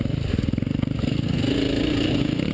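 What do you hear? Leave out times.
KTM dirt bike engine being ridden on a trail.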